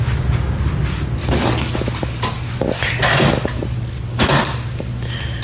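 Household knocks and handling noise: a few short rustles and two louder knocks, about three and four seconds in, over a steady low hum.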